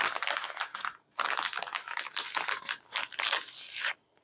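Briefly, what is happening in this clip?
Clear plastic bag being pulled open and handled, crinkling in two long spells.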